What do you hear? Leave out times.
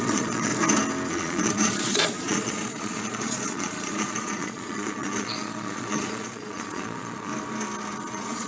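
Stepper motors and belt-driven gantry of a large-format 3D printer moving its print head in a dry run without filament.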